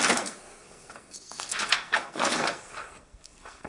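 Rustling and scraping handling noises in four or five short bursts, each well under a second, as a sheet of paper is fetched and handled.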